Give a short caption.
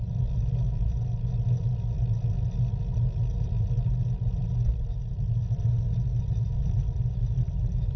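Steady wind rumble on a bike-mounted camera's microphone while riding a road bicycle, with tyre and road noise underneath.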